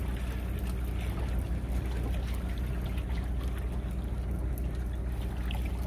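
A steady low hum of a running motor, with water trickling faintly.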